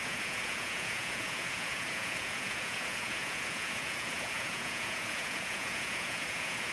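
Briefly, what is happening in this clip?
Small waterfall pouring into a koi pond.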